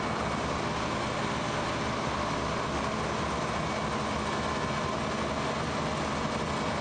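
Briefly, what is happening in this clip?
Lennox heat pump outdoor unit running: its four-blade condenser fan turns with a steady rush of air over an even machine hum.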